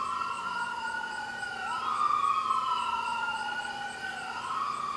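Emergency vehicle sirens wailing. Two slow rising-and-falling tones cross each other, one climbing while the other falls.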